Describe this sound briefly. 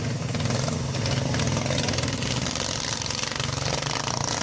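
A pack of 390 cc single-cylinder four-stroke dirt-oval racing karts running at race pace round the track. Their engine notes rise and fall as they accelerate out of the turns and pass by.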